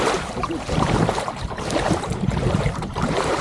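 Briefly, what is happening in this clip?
Water rushing and splashing along the hull of a small sailboat under way, mixed with wind buffeting the microphone.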